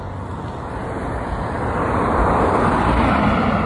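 A road vehicle passing, its noise swelling to a peak about three seconds in and then fading.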